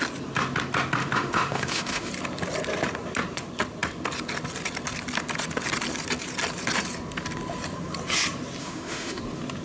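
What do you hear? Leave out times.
A bamboo stick pounding and crushing tomatoes and onion in a metal tray: wet squashing knocks and scraping.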